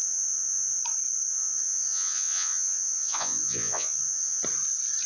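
A woodland insect chorus drones steadily at a high pitch. From about three seconds in, a few crackles and rustles of footsteps in dry leaf litter join it.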